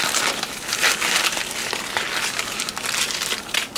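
Thin plastic packaging crinkling and rustling as small plastic parts bags are handled, with a sharper crackle near the end.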